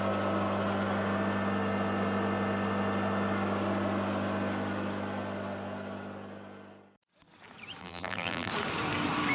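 A machine running with a steady, low-pitched drone, fading out over a couple of seconds until it cuts to a moment of silence about six and a half seconds in. It is followed by quieter open-air background with a few short, high chirps.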